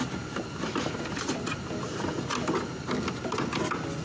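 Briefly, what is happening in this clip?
Scattered light clicks and taps of hands working at the engine computer's housing, connectors and wiring harness.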